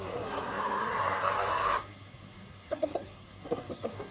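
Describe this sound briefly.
Wyandotte bantam chickens clucking softly while foraging, short scattered clucks.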